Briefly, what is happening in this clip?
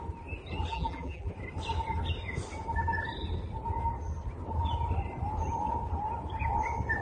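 Forest birds calling.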